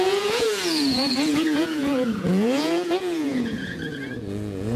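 Motorcycle engine revving hard during stunt riding, its pitch swinging up and down several times, sinking about two and a half seconds in and lowest near the end before climbing again, with the tyres skidding on the paving.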